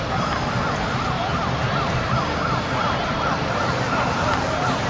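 A siren sweeping rapidly up and down in pitch, about three sweeps a second, over a steady rush of background noise.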